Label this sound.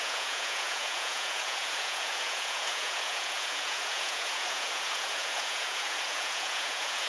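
creek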